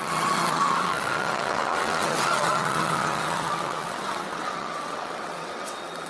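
A motor vehicle's engine running past on the street, swelling to its loudest about two and a half seconds in and then slowly fading.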